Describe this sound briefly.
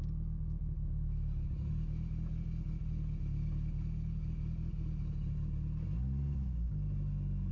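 Built Mitsubishi Lancer Evolution VIII's turbocharged 4G63 four-cylinder engine, heard from inside the cabin.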